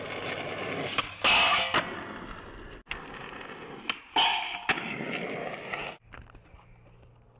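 Skateboard wheels rolling on asphalt, with sharp pops and a loud, half-second metal scrape of a truck grinding along a flat rail about one and a half seconds in and again about four and a half seconds in. The rolling cuts off suddenly twice, and the last two seconds are quieter.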